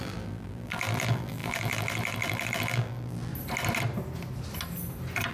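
Atlas AT9910D post-bed industrial sewing machine stitching through thick layered leather, its needle going in a rapid, even clatter of stitches for about two seconds, then a short second burst.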